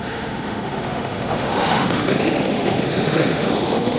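Steady vehicle noise, growing louder about one and a half seconds in.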